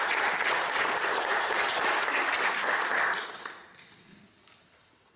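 A congregation applauding, dying away about three and a half seconds in.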